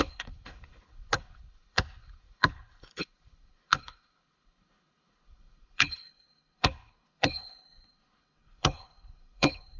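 Axe blows chopping into wood, about ten sharp strikes at an uneven pace, with some blows in the second half giving a short metallic ring.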